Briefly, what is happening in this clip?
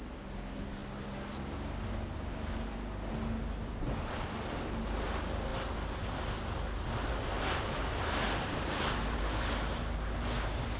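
Motorboat under way: a steady low engine drone, with wind buffeting the microphone and water rushing and splashing against the hull.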